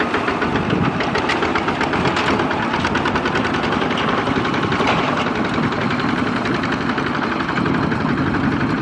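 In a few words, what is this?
tractor engine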